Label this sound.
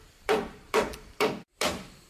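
hammer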